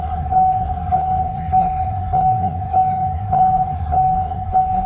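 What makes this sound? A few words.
warning chime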